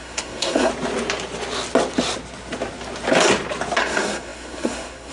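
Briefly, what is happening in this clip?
Cardboard box and packing being handled as a toy quadcopter is pulled loose from them: irregular scraping and rustling with scattered knocks.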